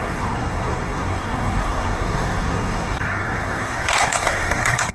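Steady outdoor street background noise with a faint low hum. About three and a half seconds in comes a quick cluster of sharp clicks and taps, then the sound cuts off suddenly to a much quieter hush.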